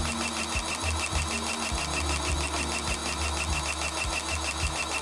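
Cordless battery grease gun running steadily, its pump stroking about five or six times a second as it forces grease into the track tensioner cylinder of a Kubota U35-4 mini excavator to re-tension the track.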